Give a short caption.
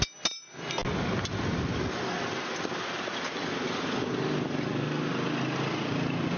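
Steel hammer striking a strip of sheet steel on a steel anvil block, shaping a patch for a holed motorcycle fuel tank.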